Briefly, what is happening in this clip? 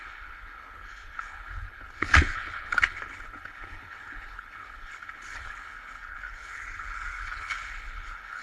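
Ice skate blades scraping and carving on the rink ice, a steady hiss picked up by a body-worn camera while skating, with a low rumble of movement on the microphone. A few sharp knocks cut through.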